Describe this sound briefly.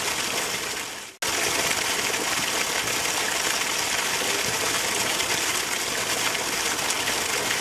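Steady rain falling, an even dense hiss.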